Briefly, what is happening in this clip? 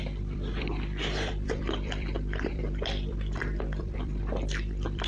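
Close-miked eating of crisp deep-fried samosas and battered fritters: crunchy bites, crackling and wet chewing going on throughout.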